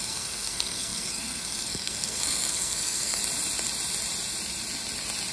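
Sliced vegetables and a fried egg sizzling in a nonstick frying pan: a steady high hiss that swells a little for a second or so near the middle.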